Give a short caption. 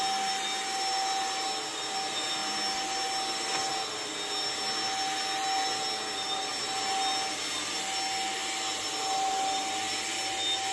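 Upright vacuum cleaner with a powered brush head running on carpet: a steady motor drone with a constant high whine.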